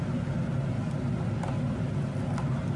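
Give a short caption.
A knife clicking against a cutting board.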